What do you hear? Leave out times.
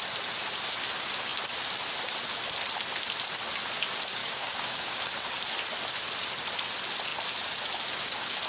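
Heavy rain pouring steadily onto palm fronds: an even hiss that never lets up.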